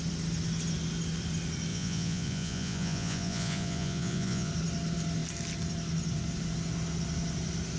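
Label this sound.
engine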